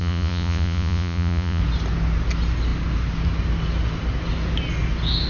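Steady low hum of a small boat motor running, with a few faint ticks and a short bird chirp near the end.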